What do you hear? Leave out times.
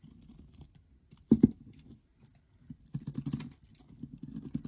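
Snap-off utility knife blade shaving curls off a bar of dry soap.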